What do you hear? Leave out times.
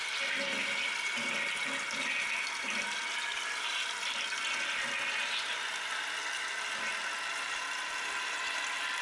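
Toilet tank refilling: water hissing steadily through the fill valve and refill tube into the tank of a 1974 Kohler Cayuga toilet.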